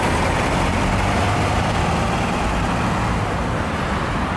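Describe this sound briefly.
Heavy fire-department maintenance truck's engine running as it drives slowly past.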